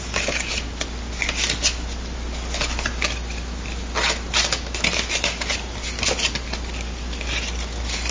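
Paper playing cards handled and sorted by suit, slid off the packet and squared in the hands: irregular soft clicks and swishes of card stock, a few at a time with short gaps.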